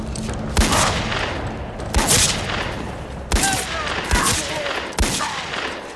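Handgun shots fired at close range, five in all, roughly a second apart, each a sharp crack with a short echo.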